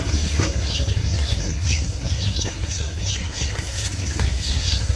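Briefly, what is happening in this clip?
Many small birds chirping in a busy, continuous twitter, over a steady low rumble with a few short knocks.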